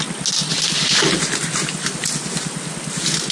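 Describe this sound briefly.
Hand saw cutting through the hard, bone-dry trunk of a dead standing tree in fast, steady strokes.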